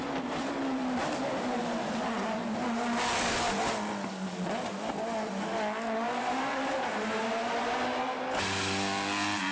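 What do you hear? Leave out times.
Race car engines at full throttle on a hill climb, several cars in turn. The revs climb and drop sharply with each gear change.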